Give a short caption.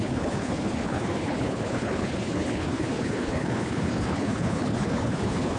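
Rain-swollen mountain stream cascading over a rocky waterfall: a steady, loud rush of churning whitewater.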